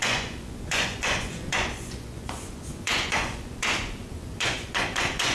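Chalk writing on a chalkboard: about a dozen irregular, sharp taps and short scrapes as the lines of a structure are drawn.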